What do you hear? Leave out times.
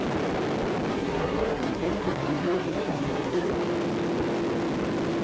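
Electric motor and propeller of an RC model T-34 Mentor heard from a camera riding on the plane in flight: a steady whine over rushing air.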